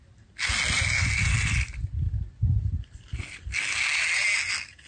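Small electric toy motor running in two bursts of a second or two each, starting about half a second in and again about three seconds in, with wheels churning through mud and water.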